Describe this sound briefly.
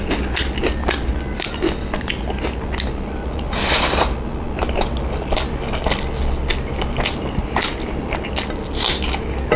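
A person chewing and biting mouthfuls of beef biryani eaten by hand, with frequent sharp crunches and mouth clicks that come irregularly.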